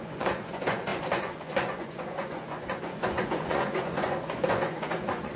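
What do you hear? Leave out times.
Forge-shop machinery running: a steady hum under rapid, uneven metallic knocking and clatter.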